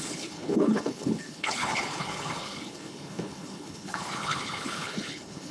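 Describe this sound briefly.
Milk squirting from a hand-milked teat into a stainless steel bowl.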